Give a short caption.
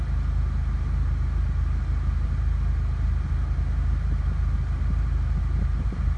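Honda Civic Type R FK8's 2.0-litre turbocharged four-cylinder idling steadily at about 1,000 rpm through a newly fitted HKS downpipe and midpipe, heard from inside the cabin.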